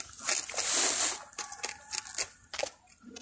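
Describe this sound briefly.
Young rabbits chewing and crunching pieces of bread from a bowl.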